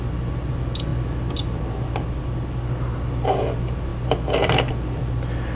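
A steady low hum, with a few faint clicks and soft scrapes of a metal multimeter probe tip being moved over the solder pads of a circuit board.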